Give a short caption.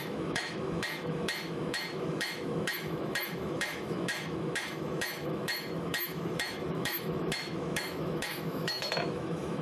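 Hand hammer forging a red-hot Damascus steel blade blank on an anvil.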